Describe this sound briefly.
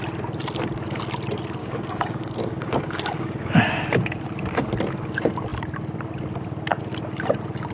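Small clicks and knocks of a fishing handline, hook and catch being handled on an outrigger boat, over a steady low hum.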